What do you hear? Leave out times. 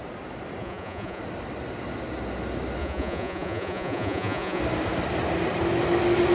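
Eight-car JR Central 311 series and 313 series electric train passing close by, with rail noise and a motor whine that climbs steadily in pitch as it gathers speed.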